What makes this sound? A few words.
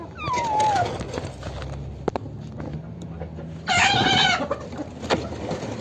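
animal call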